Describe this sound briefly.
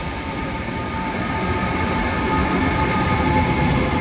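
ÖBB Railjet passenger train rolling past on a station track, its wheels running over the rails with steady high squealing tones.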